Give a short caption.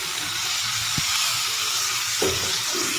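Freshly washed diced carrots and green beans sizzling in hot oil in a kadai: a steady frying hiss.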